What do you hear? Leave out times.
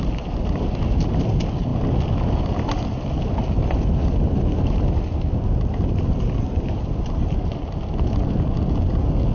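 Mountain bike descending a dirt singletrack: wind rushing over the microphone and the tyres rumbling on the dirt in rising and falling waves, with scattered clicks and rattles from the bike.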